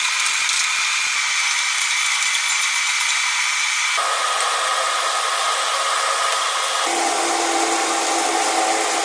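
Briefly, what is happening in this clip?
Food frying in oil in a stainless steel wok: a steady sizzling hiss.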